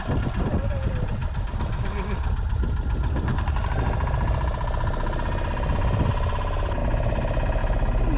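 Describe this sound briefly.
A fishing boat's outboard motor running steadily under way, with a fine, even firing beat.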